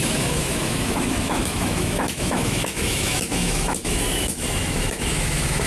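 A large knife scraping and knocking against a tilapia and the log chopping block as the fish is scaled and cut: a string of irregular sharp scrapes and knocks, about two a second, over steady background noise.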